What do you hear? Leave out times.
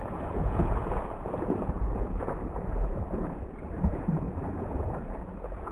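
A large hooked red drum splashing and thrashing at the water's surface right beside a kayak, heard over a steady rushing noise.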